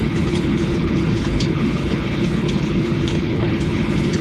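Inside the cabin of a Boeing 737-800 rolling along the runway after touchdown: a steady low rumble from the engines and the wheels on the pavement, with a hum running through it and a few faint rattling ticks.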